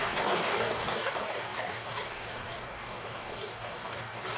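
Bay water lapping and splashing, loudest about half a second in, with faint, high, short bird calls scattered throughout.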